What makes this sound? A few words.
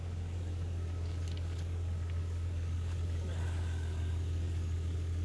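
car engine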